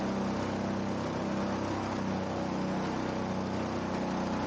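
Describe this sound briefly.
Airboat-320 SE airboat running at a steady speed: its engine and air propeller give a loud, even drone that holds one pitch throughout.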